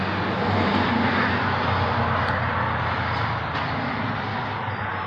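A road vehicle passing by: tyre and engine noise swells to a peak about one and a half seconds in, then slowly fades away.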